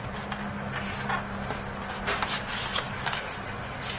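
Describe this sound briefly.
Paper and cardboard phone-box inserts and a plastic-sleeved clear phone case being handled: light rustling with scattered small taps and clicks.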